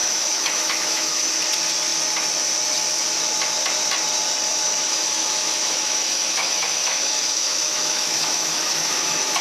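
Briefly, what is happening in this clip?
Snack food making machine running steadily: a constant motor noise with a high-pitched whine over several steady lower tones.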